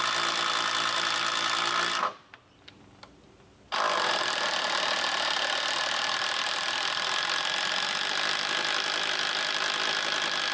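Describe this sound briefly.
Electric drill boring into timber: a few light knocks and clicks.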